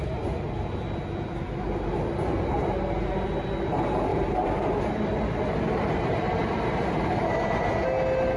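Alstom Metropolis C830 metro train heard from inside the car as it pulls away and gathers speed into the tunnel. A rumble of wheels on rail grows steadily louder, with a burst of clatter about three and a half seconds in. Thin steady whine tones come in near the end.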